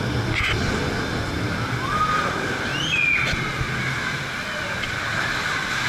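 Churning, rushing water of a river rapids ride around a round raft, running steadily, with a sharp knock about half a second in and a few short high squeals.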